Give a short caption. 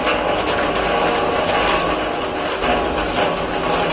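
Rain falling on a steel drum: a dense, steady patter of drop ticks.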